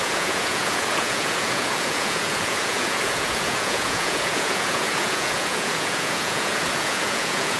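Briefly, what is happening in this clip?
A stream running with a steady rushing sound.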